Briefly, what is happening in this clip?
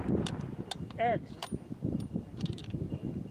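Rifle shots from F-Class target rifles on the firing line. The loudest report.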